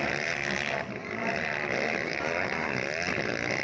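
Several off-road motorcycle engines running at once, revving up and down so their pitches rise and fall and overlap, with a short dip in loudness about a second in.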